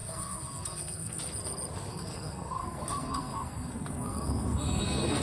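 Outdoor ambience of insects chirping in a fast, even, high-pitched trill with repeated short chirps, and a few short bird calls. There are a few light clicks, and a low rumble builds near the end.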